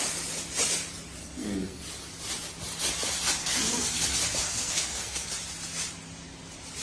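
Steady hiss of falling rain, swelling a little now and then, with two short, soft voiced sounds about one and a half and three and a half seconds in.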